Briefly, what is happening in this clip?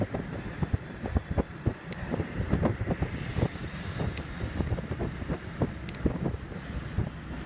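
Wind buffeting the microphone over the running and road noise of a moving vehicle, a constant low rumble with many rapid gusty thumps.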